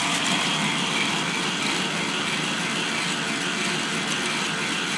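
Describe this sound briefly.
K'nex motor-driven gear mechanism running: the motors turning plastic gears and differentials with a steady mechanical whir.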